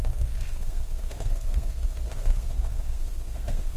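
Typing on a computer keyboard: irregular key clicks while code is entered.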